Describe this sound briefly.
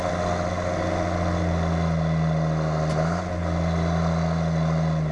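John Deere 7810 tractor's six-cylinder diesel engine running, heard from inside the cab, its pitch stepping up and down several times as engine speed changes.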